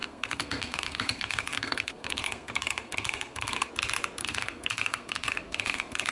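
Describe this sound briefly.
Typing sound test on a Razer BlackWidow V4 75% mechanical keyboard with factory-lubed Razer Orange tactile switches: rapid keystrokes in runs of fast typing, broken by brief pauses.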